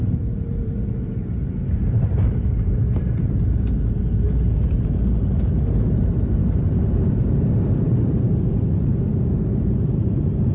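Jet airliner cabin noise by a window seat over the wing: a loud, steady engine and airflow rumble. It eases for a moment, then rises again about two seconds in, with a few brief rattles.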